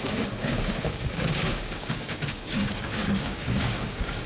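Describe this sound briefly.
Plastic bags and paper envelopes rustling and crinkling as they are handled and moved about, with a few soft thumps.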